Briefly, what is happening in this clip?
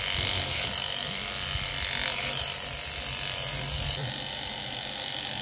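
Electric sheep-shearing handpiece running steadily, its cutter buzzing as it clips the fleece off a Shetland sheep.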